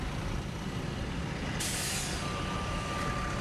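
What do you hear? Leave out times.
Heavy work trucks running, with low engine rumble and road noise heard from inside a car.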